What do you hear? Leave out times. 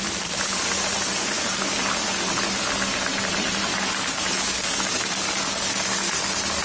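Coated fish pieces shallow-frying in hot oil in a skillet: a steady dense sizzle full of fine crackles.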